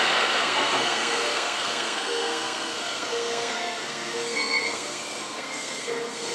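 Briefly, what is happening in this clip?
Seibu 2000-series electric commuter train pulling away from a station.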